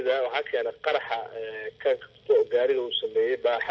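Speech only: a person speaking in Somali, without pause.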